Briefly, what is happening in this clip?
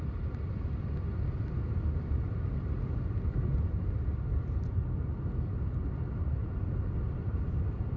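Steady low road and engine rumble heard from inside a moving car.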